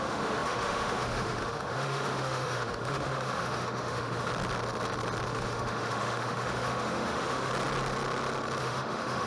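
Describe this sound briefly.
KTM 1050 motorcycle's V-twin engine running under way at steady revs, its pitch stepping up and down a few times, over a steady rush of wind noise.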